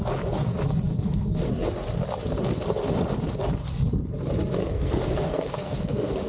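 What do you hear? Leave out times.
Wind buffeting the microphone of a snowboarder riding fast down a groomed slope, mixed with the board scraping over packed snow. It is steady and unbroken throughout.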